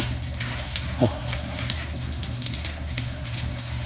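Light rain pattering, with two short sounds falling quickly in pitch about a second apart over a steady low hum.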